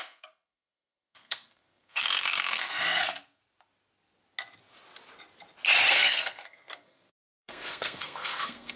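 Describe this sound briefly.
DCA ADPB280 cordless impact wrench, freshly repaired, being test-run on a bolt.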